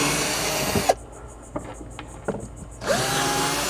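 Craftsman cordless drill with a star bit backing out the screws of an old hurricane hinge: two short runs, each starting with a quick rising whine and then holding steady. A few light clicks of the bit on the screws come in the pause between the runs.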